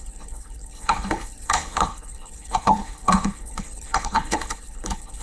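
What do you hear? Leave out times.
Irregular light clicks and taps of a loom hook working rubber bands over the plastic pegs of a loom.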